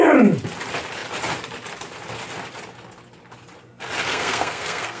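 Thin plastic bag rustling and crinkling as the packaging around a plastic header board is handled. About a second in, a short, loud squeal falls sharply in pitch. The rustling dies down and then starts again near the end.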